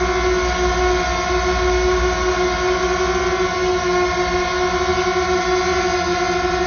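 DJI Mini 2 quadcopter drone hovering, its propellers giving a steady whine with several overtones.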